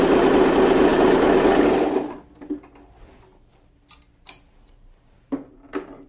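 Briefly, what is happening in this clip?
Toyota Jeans JS021 electric sewing machine stitching through fabric at a steady speed.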